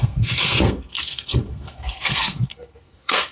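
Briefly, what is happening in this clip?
Irregular knocks, scrapes and clatter as a Suzuki Carry front shock absorber and its coil spring are wiggled and pulled by hand to work the unit free of its mount.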